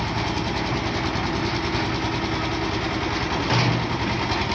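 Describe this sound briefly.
A concrete mixer's engine running steadily with a rapid, even pulse.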